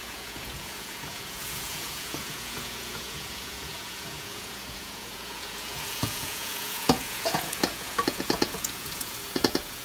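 Steady sizzling hiss of gravy heating in a stainless steel pot on the stove. From about five and a half seconds in, a wooden spoon stirs and knocks against the pot. Near the end there is a quick run of clicks and knocks as a second metal pot of sausage and vegetables is tipped over the rim.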